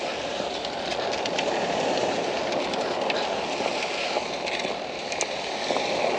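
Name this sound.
sea waves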